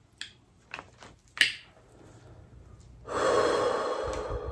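A man eating breathes out long and breathily through rounded lips for about a second and a half near the end, after a few faint mouth clicks and smacks as he eats.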